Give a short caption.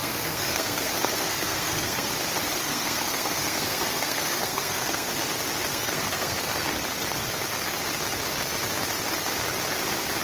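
Heavy rain falling steadily, together with the rush of a swollen, muddy mountain stream in flood pouring over rocks.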